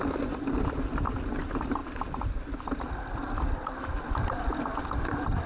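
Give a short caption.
Mountain bike riding over a grassy dirt trail, heard from a handlebar-mounted camera: tyre and drivetrain noise under a steady hum, with scattered clicks and rattles as the bike goes over bumps.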